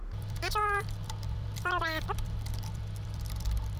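Light clicking of computer keyboard keys as text is typed, with a man's voice sounding briefly twice and a steady low hum underneath.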